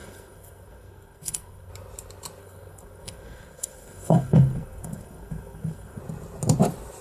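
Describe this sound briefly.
Small metal parts of a DOM IX lock cylinder clicking and scraping as a needle file is worked against its rings and gear: irregular, scattered metallic clinks with short pauses between them.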